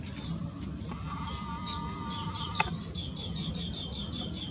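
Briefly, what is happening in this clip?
Green bee-eaters calling: repeated rapid trills of high chirps, one series after another, over a steady low rumble.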